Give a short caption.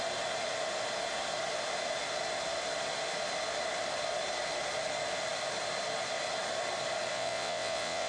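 Hair dryer running steadily, a constant blowing rush with a steady whine, drying freshly airbrushed paint on a miniature figure.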